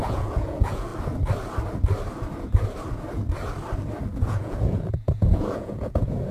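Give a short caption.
Close-up breathing and rubbing against a foam microphone windscreen held to the mouth: an irregular, muffled low rumble with scratchy rubs and small clicks.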